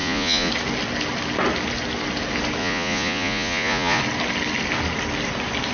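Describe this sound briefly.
Chicken pieces, onions and garlic frying in hot oil in a nonstick wok, with a steady sizzle as they are sautéed and stirred.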